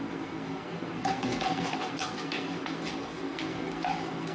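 Spatula scraping and tapping in a non-stick pan while stirring a thick custard-like paste: a run of short scrapes and knocks starting about a second in.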